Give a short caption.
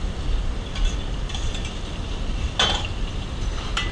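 Kitchen work noise: scattered short clinks and knocks of cookware and utensils being handled.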